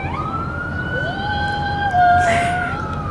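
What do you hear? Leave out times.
Emergency vehicle siren wailing in the distance.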